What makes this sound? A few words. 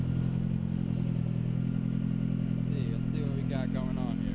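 car engine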